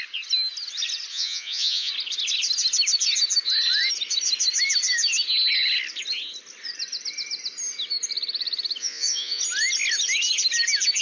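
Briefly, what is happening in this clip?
Birdsong: several birds chirping, whistling and trilling together.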